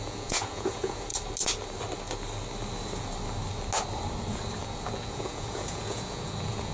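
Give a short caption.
A few sharp clicks and knocks from a plastic soda bottle and a drinking glass being handled and set down.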